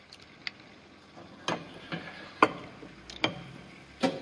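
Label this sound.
knocks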